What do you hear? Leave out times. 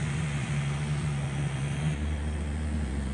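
Heavy diesel engine of a steel fishing boat running steadily.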